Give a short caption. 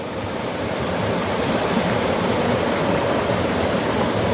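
Shallow stream rushing and rippling over rocks.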